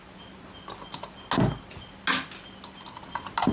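Sharp clicks and knocks of hand tools and parts on a workbench while power transistors are taken off an amplifier board, three louder ones a little under a second apart in the second half, with smaller ticks between.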